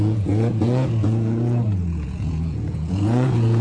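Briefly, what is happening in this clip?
Daihatsu Feroza's 16-valve four-cylinder engine revving up and falling back again and again under load as the 4x4 climbs and crosses steep dirt mounds.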